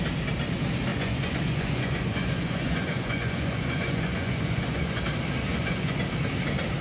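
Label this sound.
freight train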